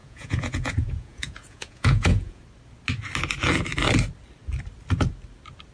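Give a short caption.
Metal pry tool scraping and rubbing along a smartphone's midframe in intermittent bursts.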